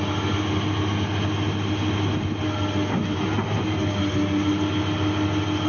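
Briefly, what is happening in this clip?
Large hydraulic face shovel excavator working: its diesel engine drones steadily under load with a steady hydraulic whine.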